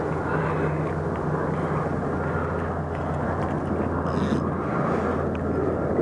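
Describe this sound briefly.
Steady low drone of distant engines.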